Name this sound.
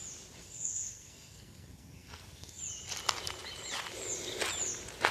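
footsteps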